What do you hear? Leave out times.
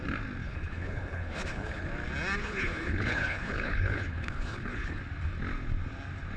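Honda CRF450 motocross bike's single-cylinder four-stroke engine under race throttle, revving up and falling back again and again as it rides the dirt track, with occasional sharp knocks.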